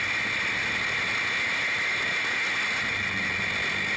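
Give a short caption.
Champ kart's small engine running hard from onboard, a steady high-pitched whine over an engine note that rises and falls as the kart speeds up and slows through the corners.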